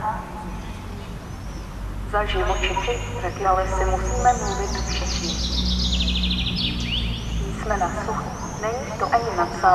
Pasteurova, Ústí nad Labem-město, Česko - Změnu klimatu popíráš i ty! / You, Too, Are in Denial of Climate Change!
Severozápad, Česká republika